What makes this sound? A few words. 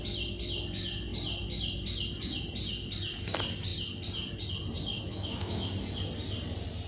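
animal chirping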